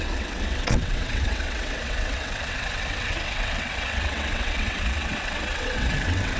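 A car door is shut once about half a second in, a single sharp thud. Under it a car engine idles steadily with a low hum.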